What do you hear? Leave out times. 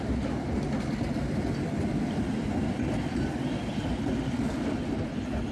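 PCC tram running past on street track and pulling away: a steady low rumble of steel wheels on the rails, with a few faint clicks.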